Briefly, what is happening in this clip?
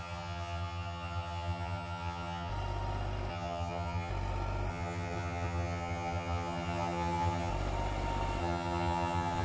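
Massey Ferguson 260 tractor's turbo diesel engine running steadily under load while it pulls a five-tine chisel plough through the soil, with a whine that wavers in pitch over the drone. It grows slowly louder as the tractor comes closer.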